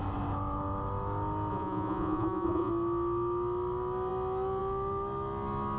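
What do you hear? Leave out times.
Porsche 718 Cayman GT4 RS's 4.0-litre naturally aspirated flat-six under hard track driving, heard from inside the cabin.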